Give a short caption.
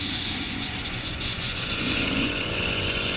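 Motorcycle engine running at road speed under heavy wind rush on the microphone. The engine note swells and eases several times as the throttle opens and closes.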